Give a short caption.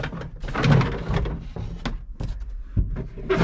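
Hard plastic interior trim panels being handled and shifted about, knocking, rubbing and scraping against each other and the floor in an irregular clatter.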